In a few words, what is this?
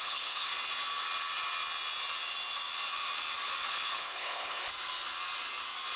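angle grinder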